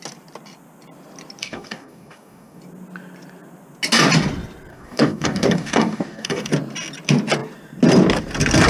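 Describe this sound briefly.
Hand tools working on scrap wiring: snips clicking as they cut through wires, a wrench clinking, and metal parts and wires rattling and clattering. The handling comes in irregular bursts.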